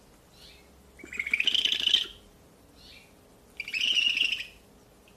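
Great horned owl giving two loud, raspy calls just under a second each, with faint short squeaks before and between them.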